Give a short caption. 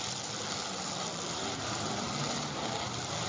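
Engines of several 1980s full-size demolition derby cars running together, mostly idling with now and then a short rev that rises and falls in pitch.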